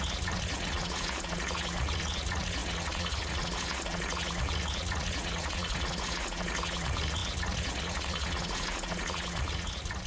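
Water pouring steadily in a stream from a fog collector's outlet hose, with a low surge about every two and a half seconds; it fades out at the end.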